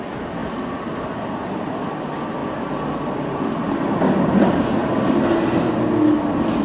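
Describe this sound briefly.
Historic tram approaching on street track, its running noise slowly growing louder as it nears.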